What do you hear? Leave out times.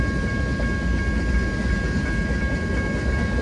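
Freight train cars rolling past on the rails: a steady rumble of wheels with faint clickety-clack and a few steady high-pitched ringing tones.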